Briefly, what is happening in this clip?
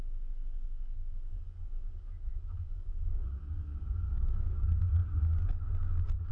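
Nissan 370Z's 3.7-litre V6 through its stock exhaust, heard right at the tailpipe.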